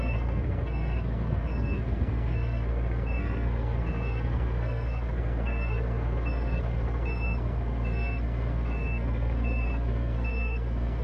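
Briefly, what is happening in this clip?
Takeuchi TB325R mini excavator's diesel engine running while the machine tracks.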